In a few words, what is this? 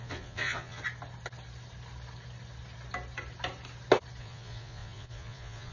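fork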